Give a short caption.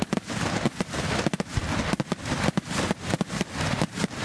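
Aerial fireworks display.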